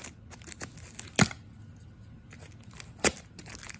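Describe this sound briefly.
Packing tape on a cardboard box being slit with a knife and torn open.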